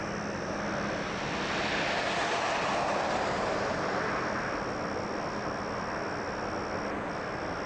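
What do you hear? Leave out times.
A DD51 twin-engine diesel-hydraulic locomotive hauling a long freight train, heard from far off as a steady engine drone.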